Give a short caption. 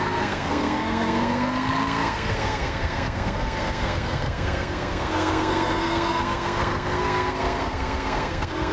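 KTM 890 Adventure's stock 889 cc parallel-twin engine under way, accelerating through the gears: its note climbs in pitch several times and drops at each gear change.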